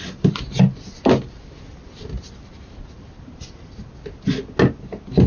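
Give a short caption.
Kitchen knife being worked by hand against a wooden test rig.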